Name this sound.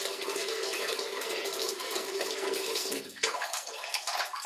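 water tap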